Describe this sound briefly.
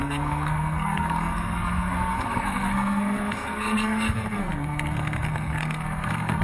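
Honda Civic 1.3's four-cylinder engine running hard under load, heard from inside the cabin.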